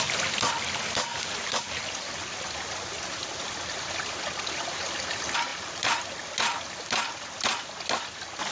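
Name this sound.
handsaw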